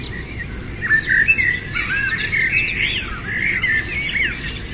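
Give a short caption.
Small songbirds chirping and singing together, many quick, high, overlapping calls.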